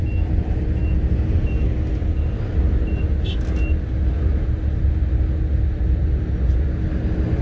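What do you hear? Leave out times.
Shantui crawler bulldozer's diesel engine running steadily under load while pushing dirt: a deep, even rumble with a steady hum.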